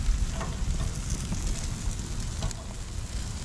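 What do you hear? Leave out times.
Duck heads sizzling on a barbecue grill grate while steel tongs turn them.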